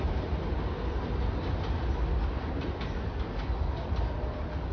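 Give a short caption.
New York City subway train pulling away along an elevated steel structure: a steady rumble of wheels on rail with faint clicks, slowly fading as it goes.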